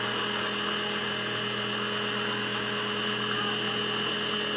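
Babycook baby-food steamer-blender's motor running steadily at speed, puréeing steamed butternut squash in its jar; a constant motor hum with a high whine on top.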